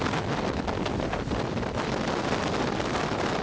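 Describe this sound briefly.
Strong wind buffeting the microphone over heavy storm surf breaking against a stone breakwater: a loud, steady rushing noise with no separate crashes standing out.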